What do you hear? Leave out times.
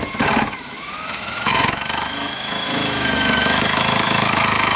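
Corded jigsaw with a Bosch metal-cutting blade sawing through the ribbed sheet-steel roof of a van. It starts in a few short bursts.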